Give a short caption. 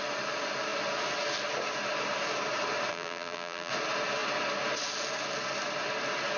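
Pork intestine pieces sizzling on a wire grill mesh over charcoal, a steady hiss, with a few brief scrapes of metal tongs against the mesh as the pieces are turned.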